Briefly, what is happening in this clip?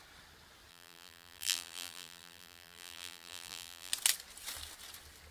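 Dry twigs and sticks snapped and broken by hand, sharp cracks coming irregularly.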